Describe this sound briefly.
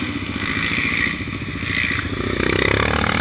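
Yamaha Raptor 700 quad's single-cylinder engine running at low revs over a rough dirt track.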